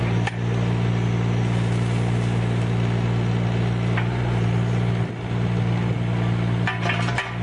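Yanmar 3TNE68 three-cylinder diesel of an IHI 15NX2 mini excavator running steadily. Near the end comes a quick run of sharp clanks and knocks.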